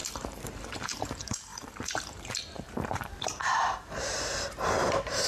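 Close-miked chewing of soft, wet food from a broth, with many sharp wet mouth clicks. In the last two seconds come three longer breathy sounds, each about half a second.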